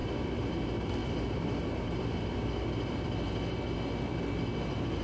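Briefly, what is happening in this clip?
A steady mechanical drone: a low rumble with several held high tones, no strokes or changes.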